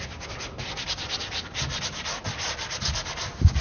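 Quick, even rubbing strokes on a painted surface, several a second, like sanding or scrubbing.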